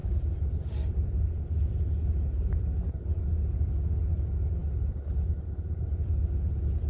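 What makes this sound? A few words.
bus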